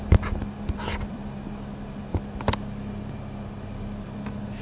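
Steady low electrical-sounding hum of room background noise, with a few sharp isolated clicks: two near the start and two more about halfway through.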